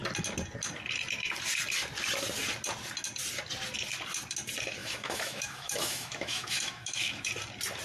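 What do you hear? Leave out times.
A dog eating dry kibble from a metal cooking pot: rapid, irregular crunching, with the food and its chain collar clinking against the pot.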